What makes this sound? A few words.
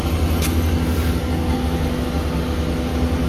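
car engine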